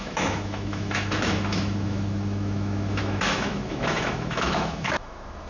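Built-in electric oven's rotary selector knob clicking as it is turned, then a low steady hum from the switched-on oven for about three seconds, with a few more clicks as the buttons by the display are pressed. The sound cuts off suddenly a little after five seconds in.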